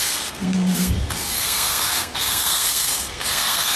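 A large flat paintbrush dragged across a stretched canvas in repeated strokes, a dry, scratchy rubbing with short breaks between sweeps. A brief low hum sounds about a second in.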